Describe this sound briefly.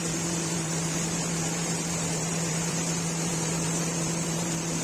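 Seed-processing machinery, a bucket elevator and a gravity separator, running steadily. It makes a loud, even hum with a low drone and a high hiss.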